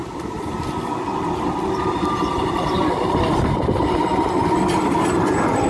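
A tram drawing closer, its rumbling running noise growing steadily louder, with a faint whine over it.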